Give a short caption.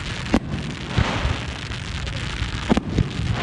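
Aerial firework shells from a daytime display.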